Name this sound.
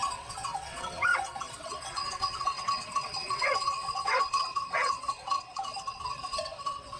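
hawk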